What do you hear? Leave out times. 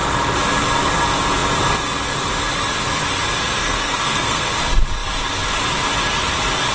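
Compressed air hissing steadily from a pressurised turbo intake tract under a boost leak test, the sign of a boost leak.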